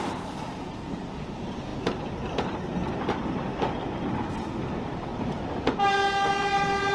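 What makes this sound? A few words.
diesel locomotive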